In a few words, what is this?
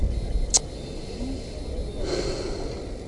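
breathing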